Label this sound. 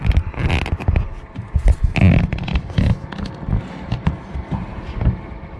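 fishing gear handling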